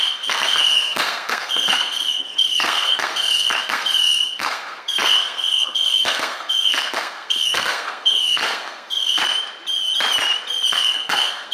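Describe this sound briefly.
Fireworks going off in quick succession.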